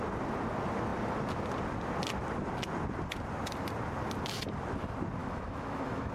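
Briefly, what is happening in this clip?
Steady vehicle rumble and hiss throughout, with a few faint scattered clicks.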